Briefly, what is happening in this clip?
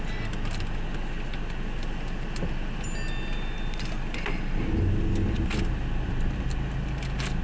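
Car engine running at low speed, heard from inside the cabin as a steady low hum, with scattered light clicks and rattles.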